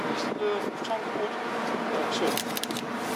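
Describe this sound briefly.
Indistinct background chatter of people's voices over a steady machinery hum aboard a coastal passenger ship.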